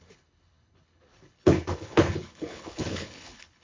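Cardboard mystery box being opened and its packed contents pulled out: a quick run of knocks and rustles of cardboard and plastic wrapping, starting about halfway through after a near-silent opening.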